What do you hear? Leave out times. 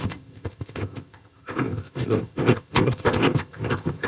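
Hands working on a water heater unit set on cardboard: irregular clicks, scrapes and rustles of fittings and packaging being handled.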